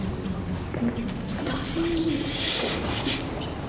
Autheuil, France - Eglise d'Autheuil
Enfants à l'intérieur de l'église, cloches, tempête à l'extérieur.